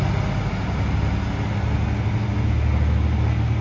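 Diesel engine of a JR Shikoku 1000-series railcar pulling away from the station: a steady low drone that grows stronger about halfway through as the railcar moves off under power.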